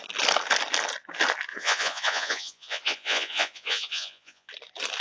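Clear plastic bag crinkling as a lump of slime is squeezed and worked inside it by hand, in quick, irregular rustles with short pauses.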